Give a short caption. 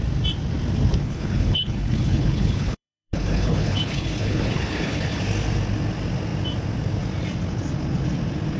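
Steady road and engine rumble heard from inside a moving taxi, with a few faint short high beeps now and then.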